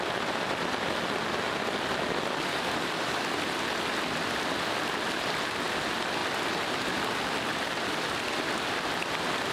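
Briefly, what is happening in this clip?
Heavy tropical rain pouring down steadily, without letup.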